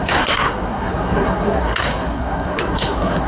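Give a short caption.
Chopsticks and tongs clicking and tapping against lunch-box trays and food containers as food is portioned in.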